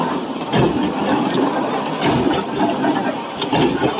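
Heavy steel chain links clanking and clinking against each other and against metal as the chain is worked through a chain-making machine, over a steady din of factory machinery, with frequent short knocks.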